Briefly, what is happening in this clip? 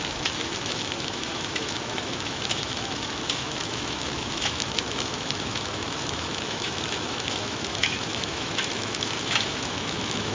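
Brush and grass fire burning: a steady rushing hiss with scattered sharp crackles and pops from the burning vegetation.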